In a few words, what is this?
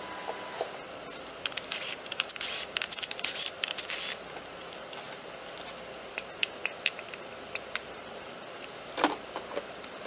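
hand tools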